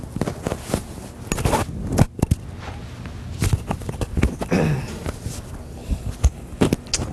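Microphone handling noise: a clip-on lapel microphone being fastened and adjusted at a sweater collar, giving irregular clicks, knocks and clothing rustle, with the loudest knock about two seconds in.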